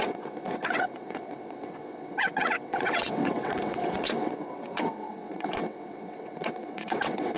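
Hand tools on thin wire: a snip of flush wire cutters, then the clicks and squeeze of a ratcheting crimping tool closing a spade terminal onto the wire, with bursts of rustle as the wires and terminals are handled.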